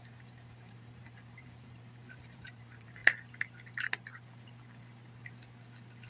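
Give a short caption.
Domestic cat crunching dry kibble from a bowl.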